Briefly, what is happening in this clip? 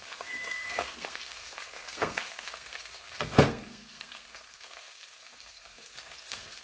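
Battered broccoli and cauliflower fritters sizzling as they fry in oil in a pan.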